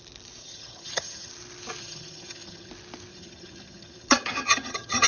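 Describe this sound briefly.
Pancakes frying in a greased cast iron skillet, sizzling.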